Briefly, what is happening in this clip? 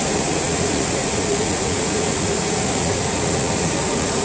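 Pick-and-place machine with six Ezi-Servo axes and modular-belt conveyors running. It makes a steady mechanical noise with a few faint steady tones and occasional faint clicks.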